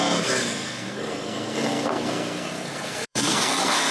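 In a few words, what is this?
car engine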